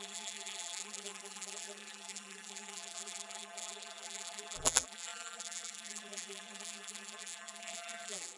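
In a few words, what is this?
orbital sander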